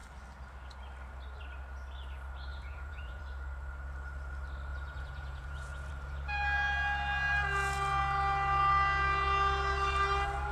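PKP class SU45 diesel locomotive approaching, its Fiat diesel engine droning and growing steadily louder. About six and a half seconds in it sounds a long horn blast that lasts about four seconds, with a lower second tone joining about a second after it starts.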